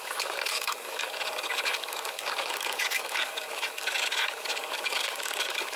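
Billet flywheel being twisted back and forth by hand on the Tillotson 212 crankshaft taper with valve grinding compound between them: a continuous gritty scraping with many small clicks. The grinding lapping is bedding the flywheel's bore to the crankshaft for a better seat.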